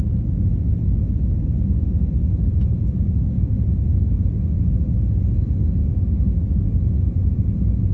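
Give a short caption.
Steady low rumble of an airliner's engines and rushing air heard from inside the cabin on approach to landing, with a faint steady hum above it.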